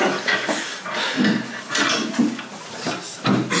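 Low, indistinct talk and murmuring voices, with a louder burst of voice about three and a half seconds in.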